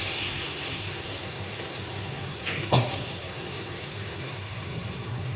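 Water poured into a hot pan of fried brinjal in spiced masala, the frying sizzle dying down as the water goes in. A single short knock comes about two and a half seconds in.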